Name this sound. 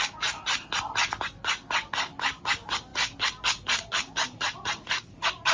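nail buffer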